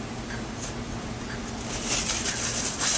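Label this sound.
rustling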